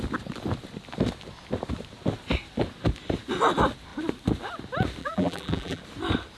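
Rubber wellington boots stomping and jumping on loose bare dirt to compact the soil: an irregular run of dull thuds, several a second.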